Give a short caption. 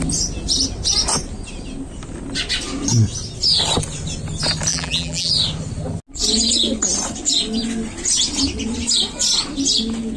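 Small birds chirping and twittering throughout.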